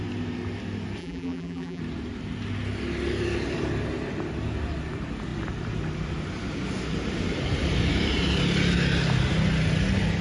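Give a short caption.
Street traffic: a light garbage truck's engine idling steadily.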